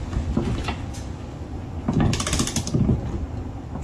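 Torque wrench ratcheting in short bursts on the bracket bolt, then one sharp, loud click near the end as the wrench breaks over at its 20 ft-lb setting.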